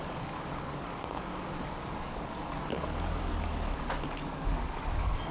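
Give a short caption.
A car passing on the wet street.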